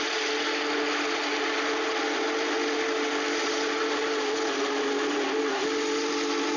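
Steam locomotive whistle, most likely Big Boy No. 4014's, blowing one long blast: several notes sounding together as a chord over a hiss of steam. It wavers briefly about five and a half seconds in and fades out at the end.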